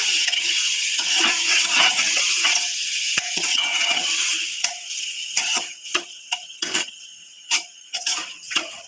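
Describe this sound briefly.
Metal spatula stirring rice and potatoes in an aluminium pressure cooker, scraping and clicking against the pot, over a sizzling hiss from the frying.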